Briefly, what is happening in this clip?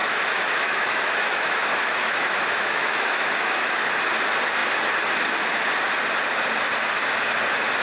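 Steady rain falling on wet pavement and puddles.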